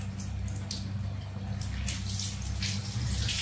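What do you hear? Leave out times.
Water poured from a plastic scoop over a baby monkey's head, splashing and dripping in short repeated bursts, over a steady low hum.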